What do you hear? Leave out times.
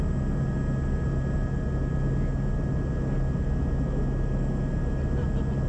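Helicopter engine and rotor noise, loud and steady.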